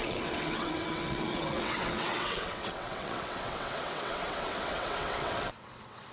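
Wet/dry shop vacuum running, sucking muddy water out of a dug hole through its hose, with a louder slurp about two seconds in; the motor cuts off suddenly near the end.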